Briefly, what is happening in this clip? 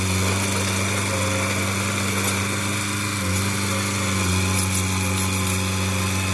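Komatsu D31P crawler bulldozer's diesel engine running steadily, its pitch shifting a few times, with faint scattered clicks over it.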